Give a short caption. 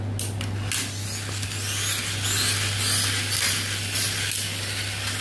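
Pull-back motors of toy battle cars being wound by dragging them backward across a tile floor.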